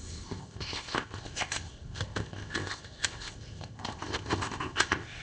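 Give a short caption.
Pages of a hardcover picture book being opened and turned by hand: soft paper rustles and a run of small crackles and clicks.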